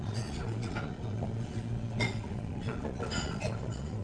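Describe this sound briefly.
Dining-room clatter: plates, bowls and cutlery clinking irregularly over a steady low hum of room ventilation.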